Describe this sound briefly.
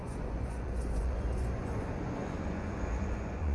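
Busy city street ambience: a steady traffic rumble from cars and buses, with the chatter of passing pedestrians.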